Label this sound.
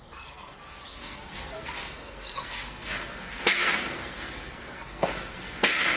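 birds and cage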